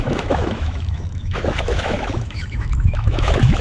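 A hooked landlocked salmon thrashing and splashing at the surface beside a kayak, water slapping repeatedly, growing louder near the end as the fish is scooped into a landing net.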